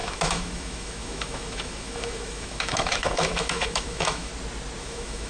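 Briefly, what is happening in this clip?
Typing on a computer keyboard.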